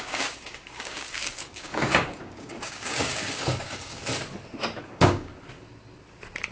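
A low kitchen drawer slid open with a knock, its contents rustled and shifted by hand, then pushed shut with a sharp bang about five seconds in.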